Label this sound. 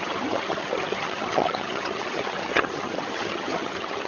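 stream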